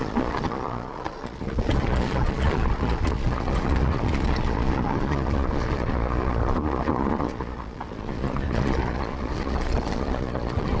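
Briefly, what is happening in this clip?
GT Force Carbon Elite full-suspension mountain bike being ridden down a dirt forest trail: a continuous rumble of tyres on dirt and roots, with the chain and frame rattling over bumps.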